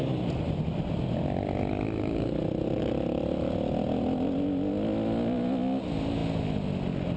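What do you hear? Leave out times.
Yamaha YZ250F's 250cc four-stroke single-cylinder engine revving hard while being ridden, its pitch climbing and dropping back over and over as the throttle opens and shuts.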